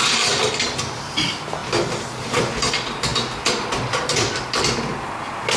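Stainless steel quick-release clamp band being fitted around a sifter's lid rim: repeated metal clicks and clinks, with one louder clunk about five and a half seconds in.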